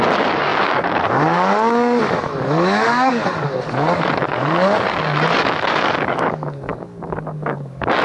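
Snowmobile engine revving up and down several times, its pitch rising and falling over a rush of wind and snow noise. The sound jumps suddenly louder near the end as the throttle opens.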